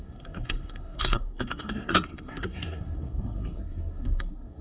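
A quick, irregular run of sharp clicks and snaps over a steady low rumble.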